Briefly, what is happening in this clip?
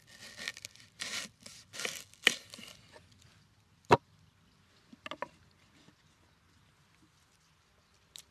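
Onion being peeled and cut by hand: papery skin crackling and tearing, with crisp knife cuts, coming in irregular clusters of short sounds with pauses between.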